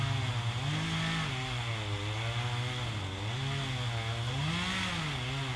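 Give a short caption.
A small engine running off-screen.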